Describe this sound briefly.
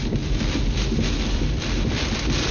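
Hurricane Ian's wind and heavy rain battering a vehicle, heard from inside the cab: a steady deep rumble of wind buffeting under rain drumming on the windshield and roof. Gusts swell several times.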